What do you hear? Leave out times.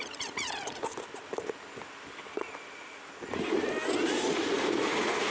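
Street sound from an electric skateboard ride, played back sped up.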